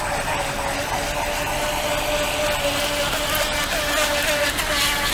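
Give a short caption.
Radio-controlled model boat's motor whining as it runs fast across the water.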